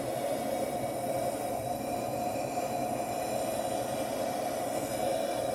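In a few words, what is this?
gas torch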